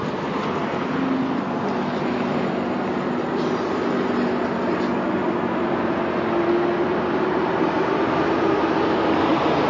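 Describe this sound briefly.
Steady rushing road noise from riding an e-bike along a roadside sidewalk, with passing traffic mixed in.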